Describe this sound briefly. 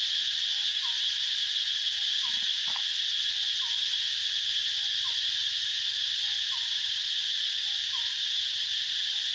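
Insect chorus drones steadily in a high, even hum.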